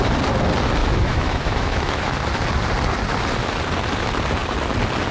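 Heavy rain drumming on a tent during a thunderstorm, with a deep rumbling underneath; it is pretty loud, loudest in about the first second.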